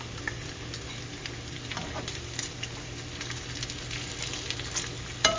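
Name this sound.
bacon frying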